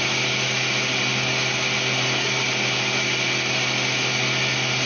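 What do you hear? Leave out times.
Fadal CNC vertical mill running, a small end mill cutting a brass part: a steady machine hum with a steady higher tone over it, unchanging throughout.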